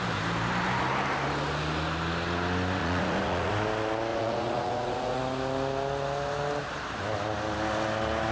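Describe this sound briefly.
A convoy of cars driving past one after another.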